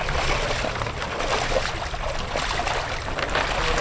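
Shallow water sloshing and trickling as people wade and push a small boat through it.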